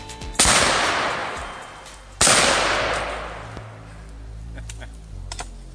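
Two 12-gauge shotgun blasts, about two seconds apart, fired with 2¾-inch, 1-ounce No. 6 birdshot loads. Each is followed by a long echoing decay.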